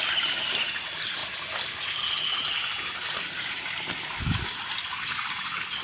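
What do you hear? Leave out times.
Steady trickle of a thin stream of water running into a shallow, muddy pond.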